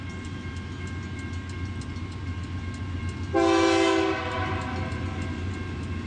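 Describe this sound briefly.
Multi-chime air horn of a GE Dash 9-44CW diesel locomotive sounding as the train approaches.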